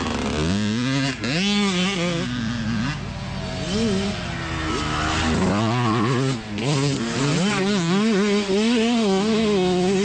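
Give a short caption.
Youth dirt bike engines revving as several bikes pass one after another through a dirt corner, the engine pitch rising and falling again and again as the riders work the throttle.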